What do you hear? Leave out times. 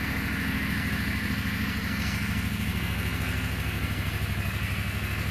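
Triumph Thunderbird Storm's parallel-twin engine idling on its standard exhaust at a cold first start.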